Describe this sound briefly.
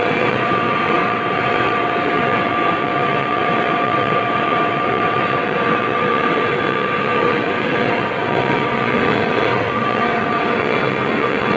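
Large industrial refrigeration compressors for ice-block making (Mycom and Sabroe machines) running with their electric drive motors. A loud, even machinery drone with several steady whining tones over it, unchanging throughout.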